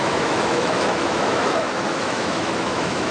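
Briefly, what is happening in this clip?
Narrow-gauge train running, heard from on board: a steady rumble and rattle of wheels on track.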